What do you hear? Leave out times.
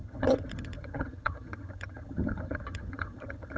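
Paper Tiger catamaran hull driving through chop at speed: water rushing and slapping against the hull.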